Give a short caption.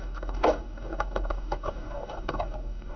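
Hands handling an ASUS UX303LA laptop's display lid and its parts: light scraping and rustling of the casing.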